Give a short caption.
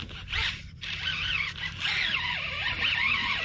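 Baitcasting reel's drag buzzing in wavering, rising and falling runs as a hooked redfish pulls line against a loosely set drag.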